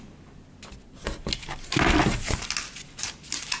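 A cardboard piece being cut and handled: a run of short, irregular scraping and rustling sounds starting about a second in, the loudest near the middle.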